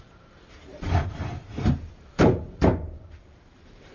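Four irregular wooden knocks on a timber bed frame, the last two the sharpest and loudest, about half a second apart, near the middle of the stretch.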